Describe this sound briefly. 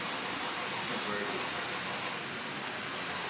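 Steady rushing background noise with faint voices now and then.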